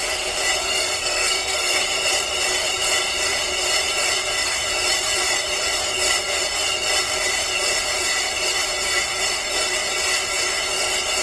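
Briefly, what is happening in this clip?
Freshly roasted coffee beans rattling and sliding around in a metal saucepan that is kept in motion to cool them, a dense continuous rattle.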